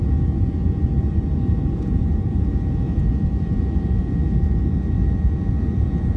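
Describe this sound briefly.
Boeing 737-800's CFM56 turbofan engines at takeoff thrust during the takeoff roll, heard inside the cabin. The sound is a loud, steady rumble with a few steady whining tones above it.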